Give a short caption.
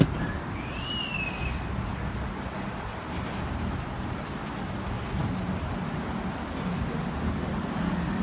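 Steady city road traffic.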